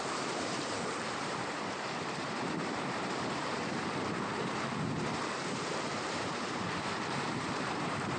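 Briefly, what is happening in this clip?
Choppy river water washing steadily, with wind gusting on the microphone.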